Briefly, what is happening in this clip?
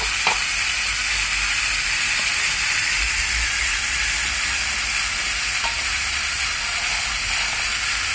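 Lego Technic 42009 crane's electric motor and gear train running steadily, a whirring hiss as the winch lifts and the crane swings its load.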